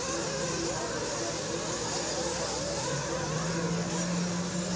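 Several 1/8-scale nitro RC buggies' small two-stroke glow engines running together, their high-pitched whine rising and falling as the cars throttle on and off.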